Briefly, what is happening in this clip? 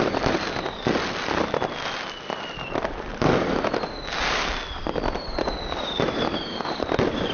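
Fireworks display: a dense, continuous run of bangs and crackling from aerial shells bursting overhead.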